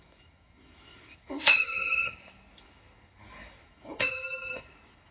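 Two thrown steel knives hit the tree trunk about two and a half seconds apart. Each gives a sharp hit followed by a short metallic ring.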